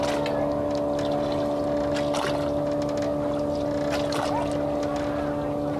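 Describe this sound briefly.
Small boat engine running steadily at a constant pitch as the wooden boat moves across the lake, with a few faint knocks.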